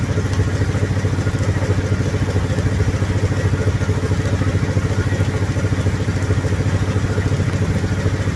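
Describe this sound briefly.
A steady low mechanical hum.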